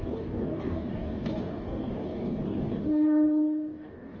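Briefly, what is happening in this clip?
Alishan Forest Railway narrow-gauge train running along the track with steady rail and running noise.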